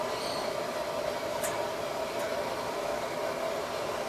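Steady rushing roar of the fire in a vertical drum oven for roasting suckling pigs, with a faint hum under it and a light metal click about one and a half seconds in.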